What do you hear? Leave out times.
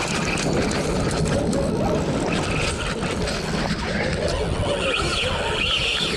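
Strong wind buffeting the microphone over choppy lake water.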